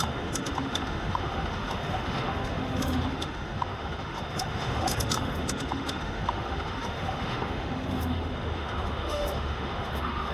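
Steady city street traffic noise: an even hum of passing vehicles, with faint small clicks scattered through it.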